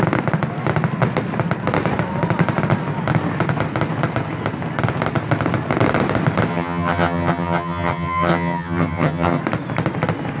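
Aerial fireworks going off in a rapid, continuous barrage: sharp shell bursts and crackling reports, several every second and overlapping without a break.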